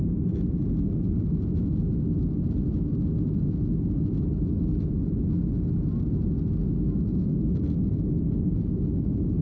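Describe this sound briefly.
Steady low rumble of a Boeing 737-800's CFM56-7B jet engines and airflow, heard from inside the passenger cabin.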